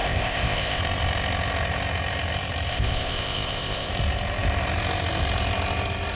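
Steady, unchanging mechanical drone with a low hum underneath, running without a break.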